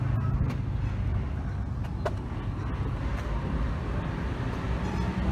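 Outdoor ambient noise with a steady low rumble, with one sharp click a little after two seconds in. The sound cuts out for an instant near the end.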